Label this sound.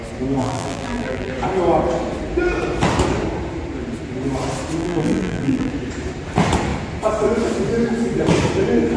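karate strikes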